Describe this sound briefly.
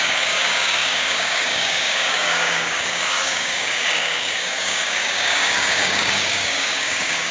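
Electric angle grinder fitted with an 80-grit sandpaper disc, running steadily while dry-sanding marble skirting to remove scratch lines left by a coarse grinding cup. A high motor whine that wavers slightly in pitch rides over the hiss of abrasive on stone.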